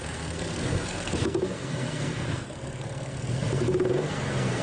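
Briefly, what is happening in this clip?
BMW M3 engine running unevenly at idle just after starting, not firing cleanly: misfires, which the instructor puts down to a combustion fault in the engine rather than a lost exhaust part. The revs waver.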